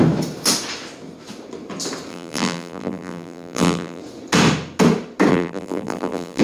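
Hollow plastic knocks and clacks as a toy ride-on motorbike's plastic wheel is pressed and tapped onto its axle by hand: a dozen or so sharp, irregular knocks, the loudest a little past the middle.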